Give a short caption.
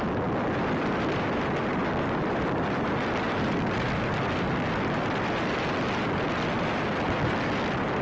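Tractor engine running steadily as the tractor works a flooded paddy field on cage wheels, mixed with wind buffeting the microphone.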